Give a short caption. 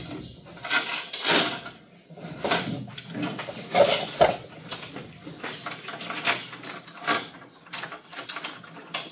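Irregular clicks, taps and metal clinks of hand tools and screws as a pilot seat is bolted to its mounting frame.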